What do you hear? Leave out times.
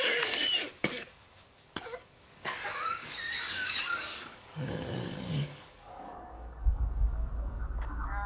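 A person coughing and wheezing in short broken bouts.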